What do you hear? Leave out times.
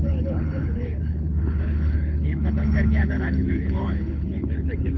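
Distant voices of cricketers calling across an open field over a steady low rumble.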